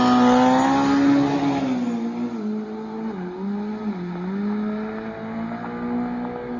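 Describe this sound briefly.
Turbocharged drag-racing Funny Bike's engine running steadily at the starting line.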